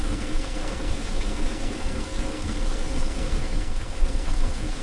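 Water pouring and splashing steadily, with a steady low hum underneath.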